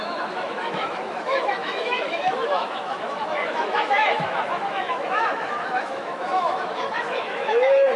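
Several voices of players and onlookers calling out and chatting at once across an open football pitch, with a brief high whistle blast right at the start.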